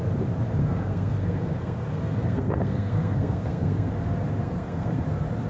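Strong wind buffeting the microphone over a ship's steady low engine drone and the rush of rough sea. A single sharp knock about two and a half seconds in.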